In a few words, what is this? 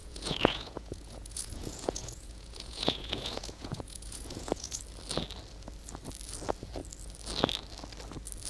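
ear massage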